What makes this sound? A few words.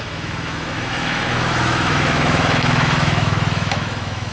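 vehicle engine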